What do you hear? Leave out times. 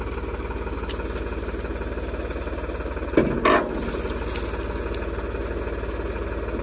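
New Holland 3630 tractor's three-cylinder diesel engine running steadily while it pulls a reversible plough.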